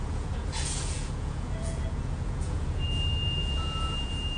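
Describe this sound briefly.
Inside the upper deck of a double-decker bus under way: a steady low engine rumble with frequent short rattles and clicks from the bus body and fittings.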